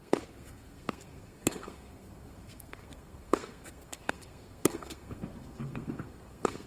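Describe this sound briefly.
Tennis rally on a hard court.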